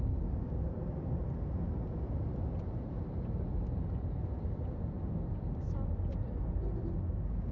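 Steady road noise inside a car's cabin at highway speed: an even low rumble of tyres and engine heard through the closed windows.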